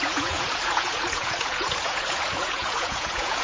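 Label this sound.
water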